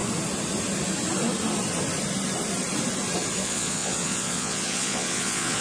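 Steady rushing noise of an Indian Railways express train rolling slowly out of the station, heard at an open coach door, with a steady low hum underneath.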